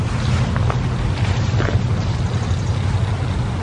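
A steady low rumble with no clear source, most of its weight in the bass.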